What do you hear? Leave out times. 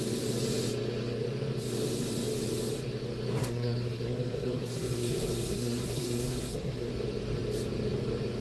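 A bench motor switches on and runs steadily while a small metal part is scrubbed clean against a spinning wire wheel. The loud hissing scrub breaks off for short pauses several times as the part is lifted away and pressed back.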